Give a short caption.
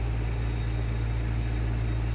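Zetor tractor's diesel engine running steadily while the tractor drives along, heard from inside the cab as a constant low-pitched engine noise.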